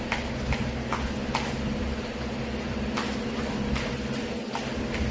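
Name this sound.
jump rope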